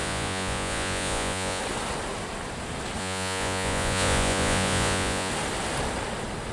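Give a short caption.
Rough sea surf: breakers crashing and washing in continuously.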